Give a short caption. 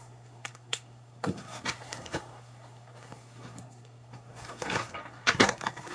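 Paper and sketchbook pages being handled: short bursts of rustling and crinkling with small clicks, several times.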